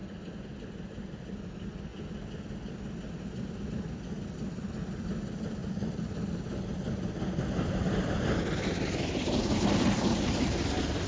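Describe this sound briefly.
DB class 043 oil-fired steam locomotive hauling a heavy iron-ore train.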